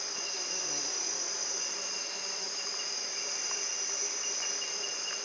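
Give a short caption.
Steady chorus of rainforest insects: a constant high-pitched buzz, with a fainter higher trill that comes and goes.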